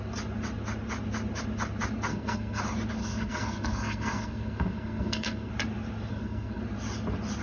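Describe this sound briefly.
A paintbrush stroking paint onto a stretched canvas: quick, repeated short scratchy brush strokes.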